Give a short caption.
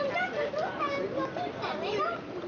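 Children's high voices calling out as they play, rising and falling in pitch, over a murmur of background chatter.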